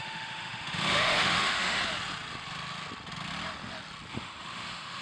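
Motorcycle engine running at low speed, revved once about a second in with a rise and fall in pitch, then settling back to steady low running.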